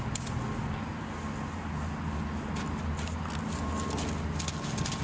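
A steady low engine drone with a constant hum; its deepest rumble drops away about four and a half seconds in, with a few faint clicks over it.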